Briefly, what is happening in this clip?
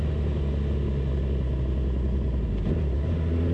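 Car engine running hard while lapping a circuit, its pitch holding.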